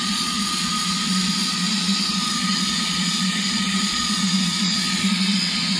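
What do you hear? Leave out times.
Saker 3-in-1 mini handheld vacuum cleaner running steadily, its nozzle worked over a perforated plastic dust filter.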